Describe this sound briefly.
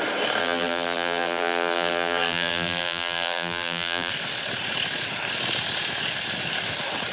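Wood lathe spinning a burl wood and epoxy blank while a turning gouge cuts it: a continuous rough, rattling scrape of the tool over the motor's run, with shavings flying off.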